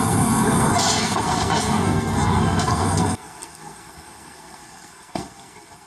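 Heavy diesel demolition machinery running loud, cut off abruptly about three and a half seconds in. After the cut there is faint outdoor background with a single short knock.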